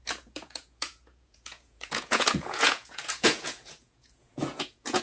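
Plastic pouch packaging of a flavor cartridge crinkling as it is handled, in short scattered bursts with a few light clicks.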